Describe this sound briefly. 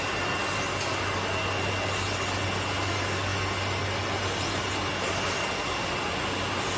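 Automatic ceramic-roller cleaning robot running: a steady high motor whine and low hum over the rubbing noise of its rotating cleaning head on the ceramic furnace rollers.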